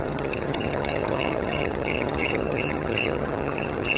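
Spinning reel being cranked, giving a short squeak at each turn about three times a second, over steady wind and water noise.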